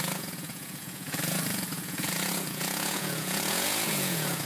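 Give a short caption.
Three-wheeler ATC's engine revving up and down under load as its rear tyres spin and churn through deep mud and water, with bursts of splashing; the machine is stuck in a rut.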